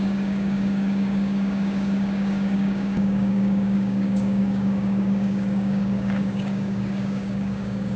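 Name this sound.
machine hum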